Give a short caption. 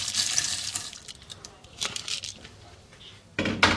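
A wooden spoon stirs and scrapes a yogurt and rice soup mixture in a stainless steel pot, with a series of sharp knocks of the spoon against the pot.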